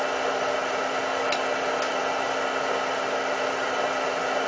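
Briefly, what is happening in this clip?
A steady mechanical hum in a small room, with a few light clicks from hand-tool work on a light fixture's wiring.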